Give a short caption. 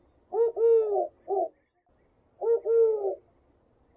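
Eurasian collared dove cooing.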